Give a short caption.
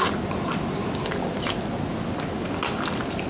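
A person chewing and biting food close to the microphone, with many irregular sharp crunches and clicks, some in quick runs.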